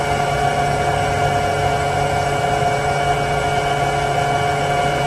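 Propane heater's radiant burner running with a faint, steady hum.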